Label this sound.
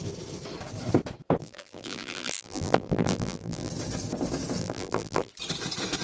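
wire brush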